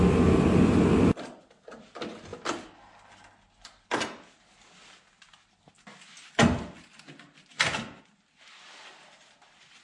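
A loud steady noise that cuts off abruptly about a second in, followed by scattered metallic clunks and knocks as a sheet-metal repair panel is handled and offered up to the wheel arch. The two loudest knocks come near the middle, about a second apart.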